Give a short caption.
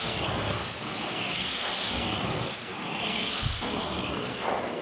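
Carpet extraction wand spraying and sucking as it is pushed and pulled across carpet.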